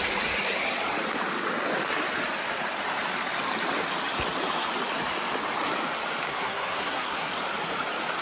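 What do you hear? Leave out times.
Running stream.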